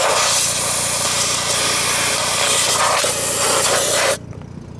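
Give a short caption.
Rust being cleaned off a steel truck frame.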